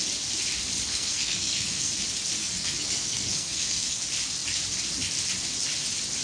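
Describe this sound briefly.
Steady rain falling with thunder rumbling low beneath it.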